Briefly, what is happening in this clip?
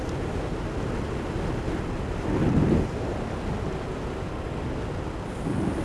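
Wind rushing over a cyclist's microphone while riding a road bike at race speed.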